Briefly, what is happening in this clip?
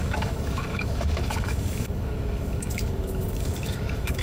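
Close-up eating sounds: chewing loaded fries and a plastic fork scraping and clicking in a foil takeout tray, over a steady low background hum.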